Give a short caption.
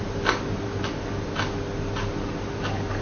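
A person chewing food at close range.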